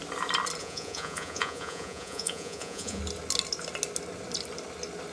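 Whole spices and a bay leaf dropped into hot oil in an aluminium pressure cooker, sizzling with irregular crackles and pops.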